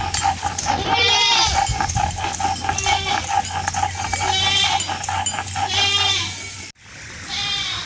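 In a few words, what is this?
goat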